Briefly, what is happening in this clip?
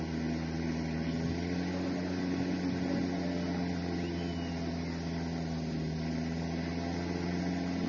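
Portable fire pump's engine running at high, steady revs, driving water through the hoses to the jets.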